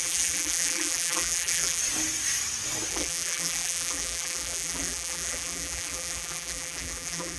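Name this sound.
frying food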